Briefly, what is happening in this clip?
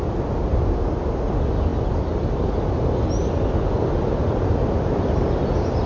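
Outdoor ambience: a steady low wind rumble.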